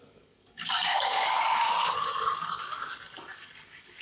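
Juice poured from a stainless steel bowl into a drinking glass: a splashing stream that starts about a second in, runs for about two seconds and trails off.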